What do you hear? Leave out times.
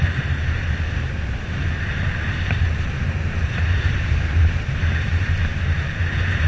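Motorcycle engine pulling away from a stop, its pitch rising as it accelerates.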